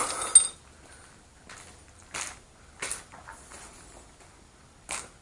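A handful of separate footsteps crunching on a rubble- and debris-strewn concrete floor, with quiet between them.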